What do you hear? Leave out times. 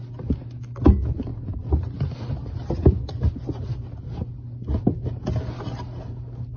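Scraping, clicking and knocking of the truck's powertrain control module (PCM) being worked by hand out of its firewall mount.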